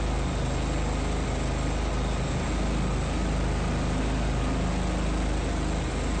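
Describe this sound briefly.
Gasoline-engine walk-behind diamond floor grinder running steadily and loudly, its diamond head grinding epoxy coating off a concrete floor.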